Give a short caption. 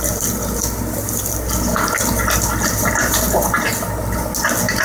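Pit bull licking and chewing at a hamburger on its paper wrapper: faint, irregular wet mouth smacks and clicks, coming in small clusters.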